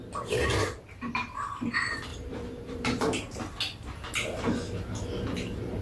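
Eating sounds: spoons clicking against bowls, with slurping and chewing.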